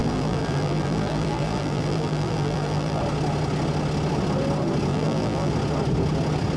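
Vehicle engine idling steadily, with faint distant voices and a brief thump about five and a half seconds in.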